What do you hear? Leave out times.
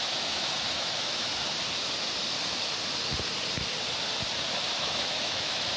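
Waterfall pouring over rock ledges into a shallow pool: a steady, loud rush of falling and churning water.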